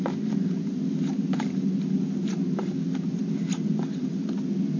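Paper flashcards flipped and shifted in the hands, giving a scatter of soft paper flicks and taps over a steady low hum.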